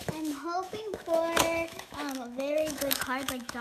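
A young girl speaking softly and haltingly, with a few light clicks and taps of a cardboard box being handled between her words.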